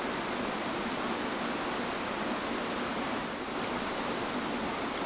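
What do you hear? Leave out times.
River water rushing over shallow rapids: a steady hiss of flowing water.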